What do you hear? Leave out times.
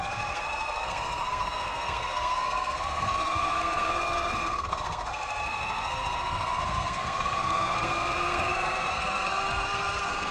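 Axial Yeti XL RC truck's electric motor and drivetrain whining as it drives on pavement, the pitch rising and falling with its speed, over a low rumble from the tyres.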